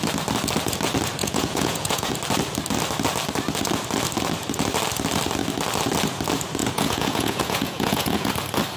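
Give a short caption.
Kerala temple-festival fireworks (vedikettu): a dense, unbroken barrage of firecracker bangs and aerial shell bursts, with crackling between them.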